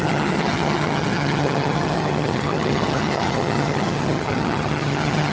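Small motorboat under way: a steady low engine hum, easing somewhat a little under halfway through, with water washing along the hull. A single sharp tick about three seconds in.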